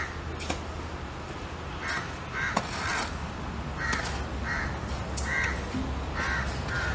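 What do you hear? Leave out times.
Crows cawing repeatedly in short runs of two to four calls.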